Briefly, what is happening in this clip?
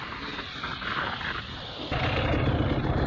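KTM 300 XC-W TPI's single-cylinder two-stroke engine riding a rough dirt trail, the throttle opening and closing so it swells and eases off several times, with the bike clattering over the ground.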